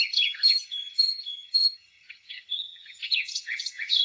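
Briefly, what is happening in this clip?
Songbirds singing: a dense run of quick chirps and trills, coming in bursts with brief lulls, with no kitchen sounds heard.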